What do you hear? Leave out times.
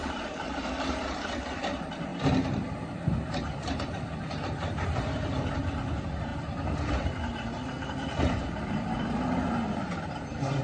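CNG Peterbilt 520 garbage truck with a McNeilus ZR automated side-loader body, its engine running and revving up and down several times, with a few sharp clanks.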